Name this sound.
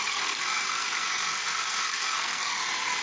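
toy motor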